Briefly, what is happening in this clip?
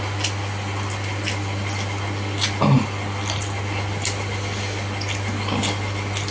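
Eating by hand: soft chewing and lip-smacking clicks from a man eating fried chicken and rice, over a steady low hum.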